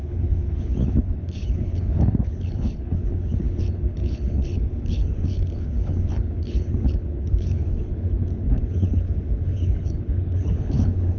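Versus Carbontech 4000 spinning reel being cranked in while playing a hooked fish, with irregular clicks from the reel. A steady low rumble runs underneath.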